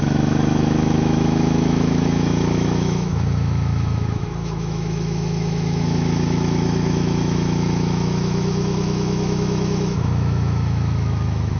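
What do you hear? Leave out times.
Honda Transalp XL650V's 647 cc V-twin engine running under way, its pitch rising and falling with the throttle through bends.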